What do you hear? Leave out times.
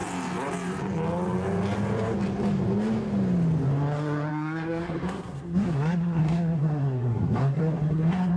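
Straight-piped exhausts of old Japanese cars revving as they pull away one after another, the engine note rising and falling over and over with repeated blips of the throttle.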